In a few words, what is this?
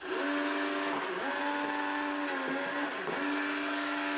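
smart lock motor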